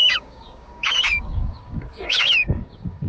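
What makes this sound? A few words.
gull chick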